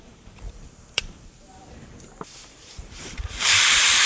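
A few quiet knife cuts into a hand-held carrot, with one sharp click about a second in. Near the end a pressure cooker cooking dal starts venting steam with a sudden, loud, steady hiss.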